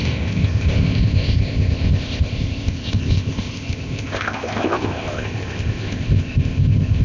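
Wind buffeting the microphone over gently lapping sea water, with a brief wavering chirp about halfway through.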